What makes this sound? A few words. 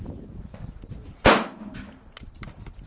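pistol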